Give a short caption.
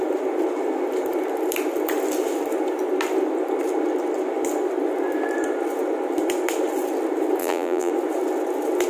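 Hands peeling cooked shrimp: wet squishing with scattered sharp cracks and snaps of shell, a few of them louder, over a steady background hiss.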